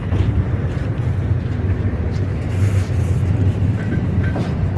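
Double-stack intermodal freight train of loaded well cars rolling past close by: a steady low rumble of steel wheels on rail, with scattered clicks and a couple of brief high squeaks near the end.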